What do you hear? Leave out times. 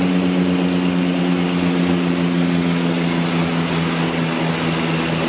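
Aircraft engines droning steadily, heard from inside the cockpit.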